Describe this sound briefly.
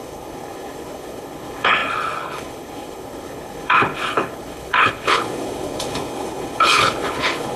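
Kitchen knife cutting fresh figs on a wooden cutting board: a handful of separate sharp knocks of the blade on the board.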